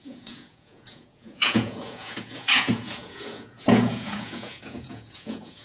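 Bangles on a wrist clinking, and a hand knocking against the inside of a microwave oven cavity, while a wet wipe rubs its inner walls. There are four or five sharp clinks, the loudest about four seconds in, with soft rubbing between them.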